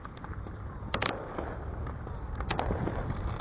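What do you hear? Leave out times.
Aerial fireworks going off: an irregular run of sharp bangs and reports over continuous crackling.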